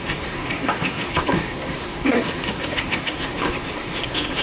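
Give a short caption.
Soft, rhythmic scratching of a comb drawn through a West Highland white terrier's coat, with about ten sharp small clicks and knocks of grooming tools.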